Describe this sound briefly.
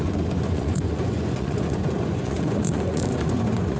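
Steady road noise inside a car driving in the rain, with a few sharp clicks.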